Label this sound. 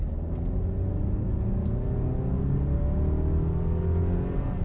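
car engine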